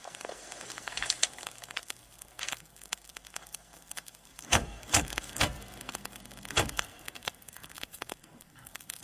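A light crackling hiss with scattered clicks, then four heavy thumps in quick succession about five seconds in, the second the loudest.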